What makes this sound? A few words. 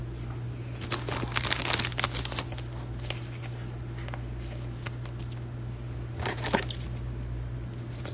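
card sleeve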